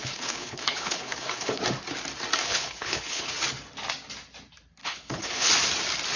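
Crinkling and rustling of a ballcap's printed wrapping bag as it is handled and pulled open. There is a short lull a little past halfway, then the crinkling comes back louder near the end.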